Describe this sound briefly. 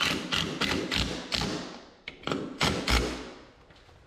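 Door-fitting work with hand and power tools. First come irregular knocking and scraping on the wooden door frame.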